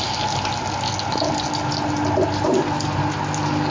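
Steel ladle scooping chicken pieces and curry gravy from a pan into a serving bowl: faint wet scraping and dripping, with a few soft knocks about one to two and a half seconds in, over a low steady hum.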